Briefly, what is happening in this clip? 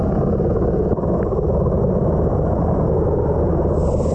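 UH-60 Black Hawk helicopter hovering low overhead: steady rotor and turbine noise, with rotor wash beating on the water and the microphone.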